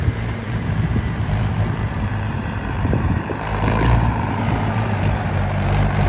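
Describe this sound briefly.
Mahindra 475 DI tractor's diesel engine running as it pulls a trolley loaded with earth.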